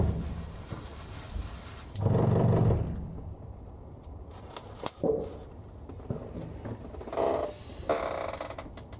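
Gravity-feed airbrush spraying paint with a steady hiss of air, which cuts off about two seconds in. Two loud low-pitched sounds come at the start and just after the hiss stops, then clicks of handling and a brief further hiss near the end.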